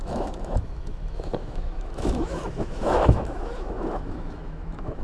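Handling noise: rustling and a few light knocks as items in a car's storage compartment are moved about, the loudest about three seconds in, over a steady low hum.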